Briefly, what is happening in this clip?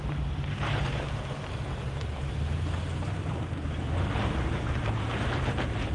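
2022 Nissan Armada's 5.6-litre V8 working hard under load as it climbs a steep, muddy hill in four-wheel-drive low.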